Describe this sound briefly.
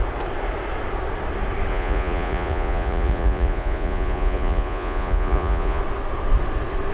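Turbofan engines of a taxiing Embraer regional jet running at taxi idle: a steady rushing drone with a faint held tone. Wind rumble on the microphone sits underneath.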